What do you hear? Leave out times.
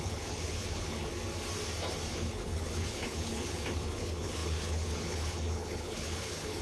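1987 Valmet-OTIS hydraulic elevator in motion.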